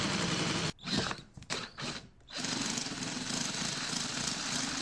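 Handheld electric drill with a 3/8-inch bit boring through the metal of a motorcycle drag-pipe exhaust. It runs steadily, stops about a second in, gives a few short bursts, then runs steadily again until it stops.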